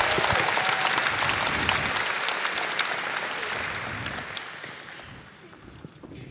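Crowd applauding in an arena, fading away over several seconds.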